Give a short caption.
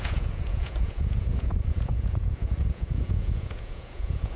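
Wind buffeting the microphone: a heavy, uneven low rumble that rises and falls throughout. A few light clicks and knocks come through it.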